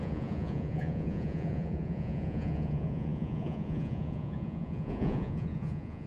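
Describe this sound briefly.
Heavy diesel truck hauling a shipping container.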